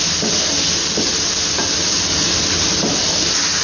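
Chopped onions sizzling in hot oil in a non-stick pan while a wooden spatula stirs them, with a few scraping strokes against the pan.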